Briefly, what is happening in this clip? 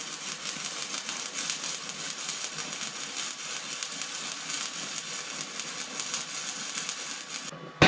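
Electric arc welding: a few short sputters as the arc is struck.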